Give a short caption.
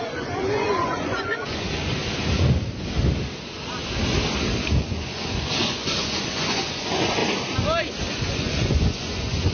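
Typhoon-force wind gusting hard with heavy rain, buffeting the microphone in loud surges.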